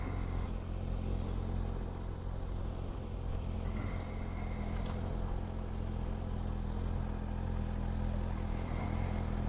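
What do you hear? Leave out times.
Kawasaki Ninja ZX-6R inline-four engine running steadily at low revs.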